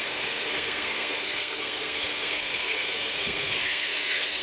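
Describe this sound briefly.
Random orbital sander with dust-extraction vacuum sanding a car door panel.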